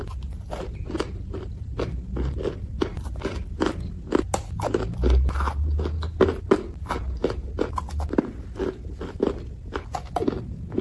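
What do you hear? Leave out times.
Biting and chewing of cookies coated in chalk and clay: a rapid, continuous run of sharp crunches with low chewing thumps underneath.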